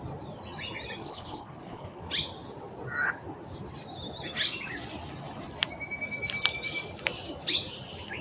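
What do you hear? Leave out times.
Small wild birds chirping and calling in a morning chorus, with a few short clear whistles among the chirps and a thin steady high tone underneath.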